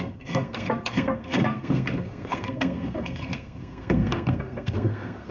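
Doyle hand rivet nut tool being worked on a sheet-metal plate: the handles squeezed to set a threaded insert, then the mandrel turned out of the set insert, giving a run of metal clicks, rattles and scraping. Two louder knocks come about four and five and a half seconds in.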